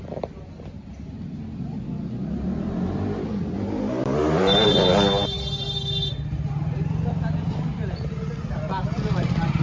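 A motor vehicle passing close by, building up to its loudest about halfway through, with a steady low engine hum and people's voices around it.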